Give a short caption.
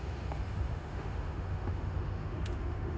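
Steady low rumble of outdoor background noise.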